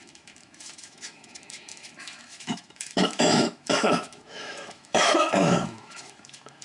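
A person coughing: a run of harsh, loud coughs about two and a half seconds in, another about a second later, and a final double cough around four and a half seconds in.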